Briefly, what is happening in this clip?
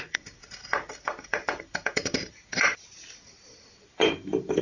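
Light metal clicks and taps as a steel chuck backplate is fitted and turned onto the threaded spindle nose of an old dividing head.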